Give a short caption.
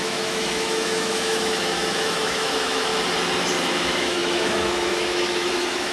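iRobot Roomba e5 robot vacuum running on a wooden floor: a steady whirr from its suction motor and brushes.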